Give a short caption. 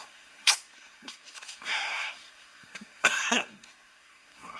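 A man slurping Donbei tempura soba cup noodles and broth.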